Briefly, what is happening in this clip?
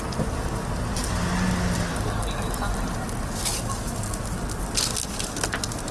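Toast sandwich frying on an oiled flat-top griddle, a steady sizzle with crackling.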